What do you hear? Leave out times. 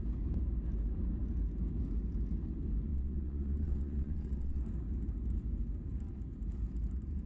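Cabin noise of a Boeing 737-800 on its landing rollout: a loud, steady low rumble from the landing gear rolling on the runway and the engines, with the ground spoilers deployed to slow the aircraft.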